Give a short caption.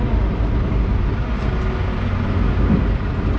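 Steady low rumble of tyres and running gear under a moving semi-trailer with a steered axle, heard from beneath the trailer.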